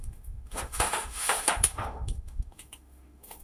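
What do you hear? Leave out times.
Handling noise of a small motorcycle carburetor being turned over and worked in the hands.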